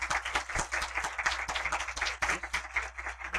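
Audience applauding: many people clapping together, fading away near the end.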